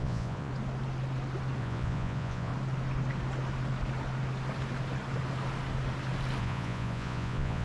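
Wind buffeting the microphone and water washing past the hull of a small sailboat under sail, over a steady low hum.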